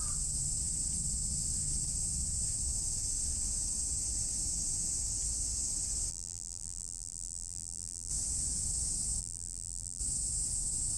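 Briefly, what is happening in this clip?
Steady high-pitched drone of summer cicadas.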